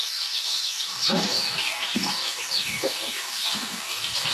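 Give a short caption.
Many short, high chirping animal calls running on throughout.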